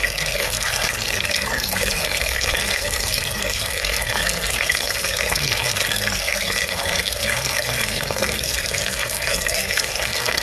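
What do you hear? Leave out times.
Small mountain stream running and splashing over a rock step: a steady, unbroken rush of water.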